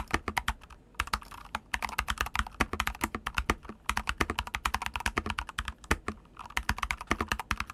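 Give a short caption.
Mechanical keyboard typing test: a CIY Tester84 with AEBoards Naevy R2 tactile switches and SA-profile ABS keycaps, its hollow space bar lined with a layer of butyl rubber.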